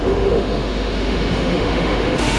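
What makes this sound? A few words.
workshop ambience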